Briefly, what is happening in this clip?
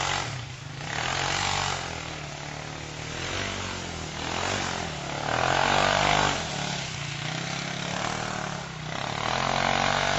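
Off-road buggy engine revving, surging and dropping back several times as it works along the trail.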